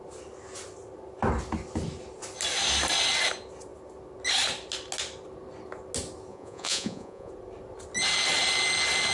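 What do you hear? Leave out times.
Workshop handling sounds of metal hand tools and bolt hardware: scattered clicks and knocks.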